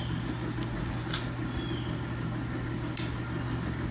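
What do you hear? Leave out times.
Cooked seafood shells being cracked and picked apart by hand: scattered small clicks and squishes, with a few sharper cracks, over a steady low background hum.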